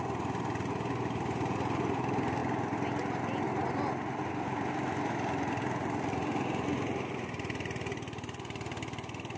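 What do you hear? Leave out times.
An engine running steadily.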